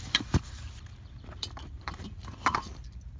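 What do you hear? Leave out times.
Rustling and crinkling of nylon stuff sacks and a Tyvek tarp being handled on leaf-littered ground, with scattered sharp clicks and knocks.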